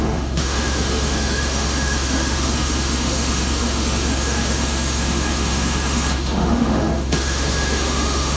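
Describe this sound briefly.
Carpet extraction cleaning wand drawn over carpet.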